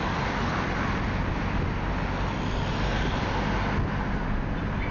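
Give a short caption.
Bus engine running and tyre and road noise, heard from inside the moving bus: a steady low hum under a constant rush.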